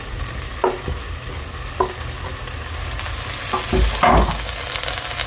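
Beans and seasonings sizzling faintly in a pressure cooker on a gas stove while chopped tomatoes are scraped off a wooden cutting board with a knife into the pot, giving a few light knocks. About four seconds in there is one louder clatter and thud against the pot.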